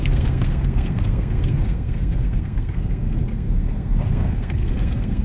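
Second-generation Cadillac Escalade driving slowly over a rough, rocky dirt road, heard inside the cabin: a steady low rumble of engine and tyres on stones, with scattered clicks and knocks from gravel and rattles.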